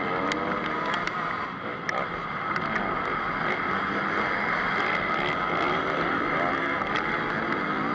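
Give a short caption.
Onboard a 2014 Honda CRF 250, its single-cylinder four-stroke engine revving up and down again and again through the gears, with the other motocross bikes of the pack racing close around it.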